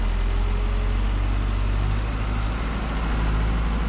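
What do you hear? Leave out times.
JLG 10/55 telescopic handler's diesel engine running hard and steady while it lifts and carries a log, with a whine riding over it at times.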